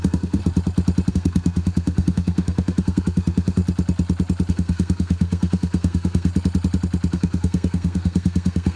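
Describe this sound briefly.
Kawasaki W175's air-cooled single-cylinder four-stroke idling through an aftermarket Rockvan exhaust with an even, steady beat.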